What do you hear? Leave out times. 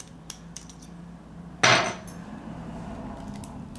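Light metallic clicks of a dimple pick working in a brass Magnum dimple euro cylinder.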